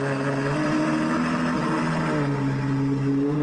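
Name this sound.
car engine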